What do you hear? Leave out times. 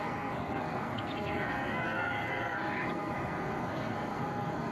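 Crows cawing now and then in the open countryside.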